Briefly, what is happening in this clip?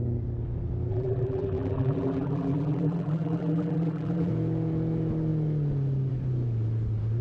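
Mercury 115 Pro XS outboard motor pushing a small speedboat.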